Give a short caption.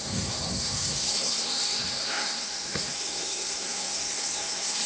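Steam locomotive 3801, a streamlined C38-class 4-6-2, standing with steam hissing steadily from the top of its boiler. Several short, low thumps come and go through it.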